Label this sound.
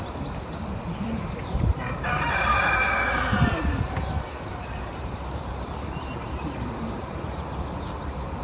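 rooster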